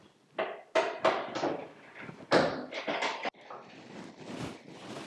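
Several short knocks and thunks from the built-in fridge's furniture-front door and its hinge fittings being handled and pushed shut, followed by a soft rustle.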